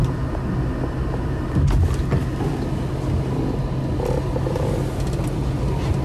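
Mercedes-Benz W124 E320's M104 straight-six engine idling steadily, with two short low thumps about half a second and one and a half seconds in.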